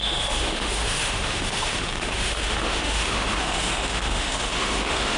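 Steady heavy rain falling on a city street, a dense patter of drops hitting the pavement and nearby surfaces.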